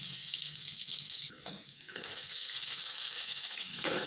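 Hot oil sizzling in a kadai, growing louder about two seconds in as chopped onion fries in it, with a couple of knocks near the end.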